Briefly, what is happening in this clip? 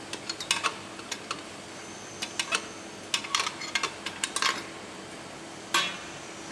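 Metal parts clinking and knocking against the inside of a stainless steel bowl as a metal fitting is worked by hand.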